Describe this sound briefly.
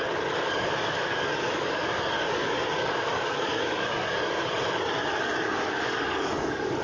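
Hand-held gas torch burning with a steady rushing noise, its tone wavering slowly as the flame is swept over the steel pipe to preheat it.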